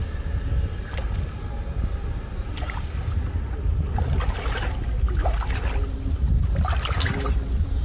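Water splashing and streaming off a fishing net as it is hauled up by hand through shallow floodwater, in irregular splashes, over a steady low wind rumble on the microphone.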